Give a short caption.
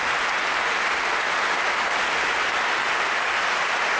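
Large audience applauding.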